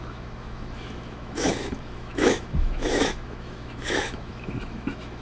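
Four short slurps as spaghetti strands are sucked into the mouth, followed by a few small clicks.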